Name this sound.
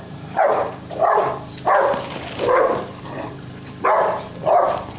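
dog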